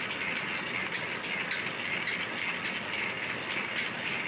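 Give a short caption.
Pillar drill running with its twist bit cutting into a toothed steel bar: a steady, loud metal-cutting noise as the bit bores through the steel.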